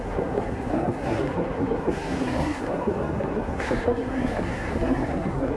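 Old railway carriage rolling along the track, heard from its open window: a steady rumble of wheels clicking over rail joints, with two brief higher-pitched bursts of noise about two and three and a half seconds in.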